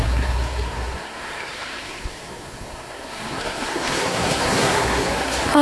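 Ocean surf washing over rocks, swelling louder through the second half, as the tail of a low drum rumble fades out in the first second. A voice begins a held sung note just before the end.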